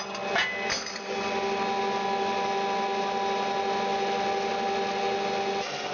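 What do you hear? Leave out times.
Servo-driven carbide circular saw machine running with a steady whine made of several even tones.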